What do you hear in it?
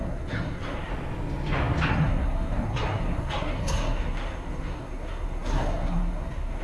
Sound effects > Other mechanisms, engines, machines
Old Soviet Blockhouse Elevator
Taking an elevator ride in an old soviet building.